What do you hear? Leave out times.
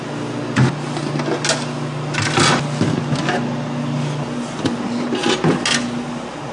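Steady low electrical hum of the store's machines, with scattered sharp clicks and clatters of plastic tongs and containers, among them tongs picking pickled radish from a plastic tray.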